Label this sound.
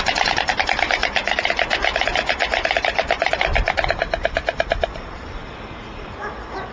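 white stork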